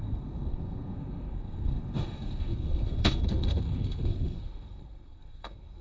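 Steady road and engine rumble inside a moving car's cabin, with one sharp knock about three seconds in and a few lighter clicks near the end.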